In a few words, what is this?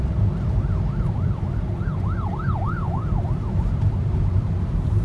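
ambulance siren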